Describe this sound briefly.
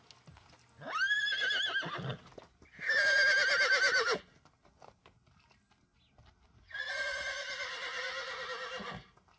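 A horse neighing, a string of loud whinnies with a shaky, wavering pitch.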